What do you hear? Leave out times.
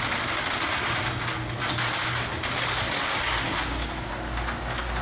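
Electric openers driving sectional overhead garage doors down.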